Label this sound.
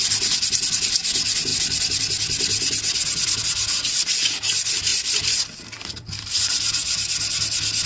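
hand sanding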